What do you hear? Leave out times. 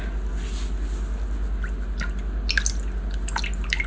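A plastic spatula stirring a thin mixture of milk and pickled jalapeño brine in a glass bowl.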